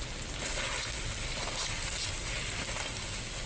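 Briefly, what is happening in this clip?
Food frying in oil in an electric skillet: a steady soft sizzle with scattered small crackles.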